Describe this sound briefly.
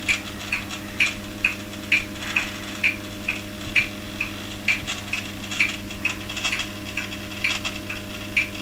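Scharpf Elektronica 2920 washing machine running quietly.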